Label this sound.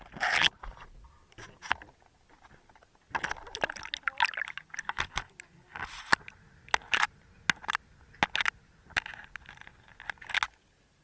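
camera housing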